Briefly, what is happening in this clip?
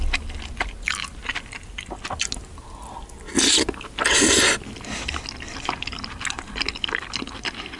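Close-miked chewing and mouth sounds of someone eating spicy braised chicken and rice, with small clicks from the spoon.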